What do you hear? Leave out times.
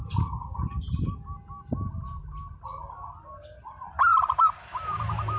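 Zebra doves (perkutut) cooing in rapid strings of short rolling notes.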